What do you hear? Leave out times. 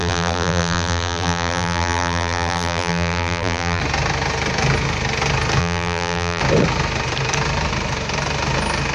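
Mahindra jeep's engine running at low revs as it crawls over a rough dirt track, with a few sharp knocks along the way.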